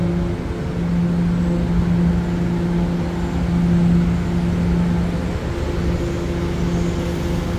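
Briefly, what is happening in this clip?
R211A subway car with a steady, even hum and running noise.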